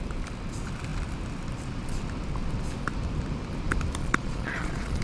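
Wind rumbling on the microphone over a wood campfire that crackles with scattered sharp pops.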